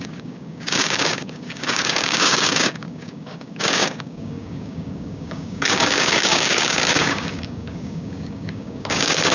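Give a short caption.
Plastic bags of shredded cheese crinkling in a series of short bursts, with quiet gaps between them, as the cheese is shaken out and sprinkled by hand.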